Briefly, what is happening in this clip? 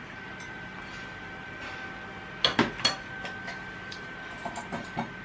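Small clicks and taps of a pastry brush and glass oil pourer against a metal muffin tin as its cups are greased.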